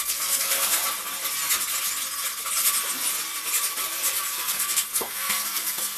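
Hand sanding of a painted metal tractor panel: a continuous scratchy rubbing made of many short strokes. The rough old paint surface is being sanded smooth so that it will not show through the primer.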